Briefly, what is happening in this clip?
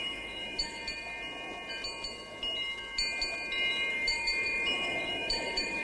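Chime-like ringing tones.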